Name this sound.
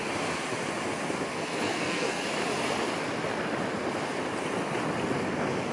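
wind and waves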